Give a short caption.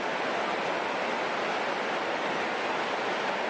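Heavy rain pouring steadily onto tree foliage, an even, unbroken downpour.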